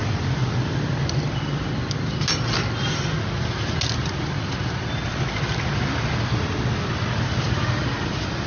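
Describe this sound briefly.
Steady street traffic, motorbike engines running.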